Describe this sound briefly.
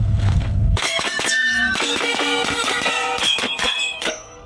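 Smith & Wesson M&P FPC 9mm carbine firing at steel targets: a few spaced shots.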